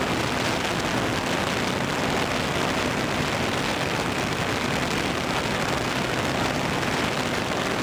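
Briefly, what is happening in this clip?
Onboard-camera sound of an Easy Glider Pro RC motor glider in flight: a steady, loud rush of airflow noise on the microphone with a constant low hum underneath, unchanging throughout.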